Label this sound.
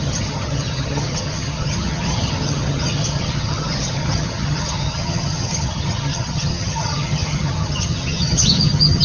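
outdoor ambience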